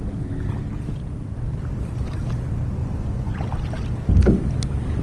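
Steady low rumble of wind and water around a paddle board. From about four seconds in comes a string of knocks and clicks, the loudest a dull thump, as the paddle is laid down on the board's deck.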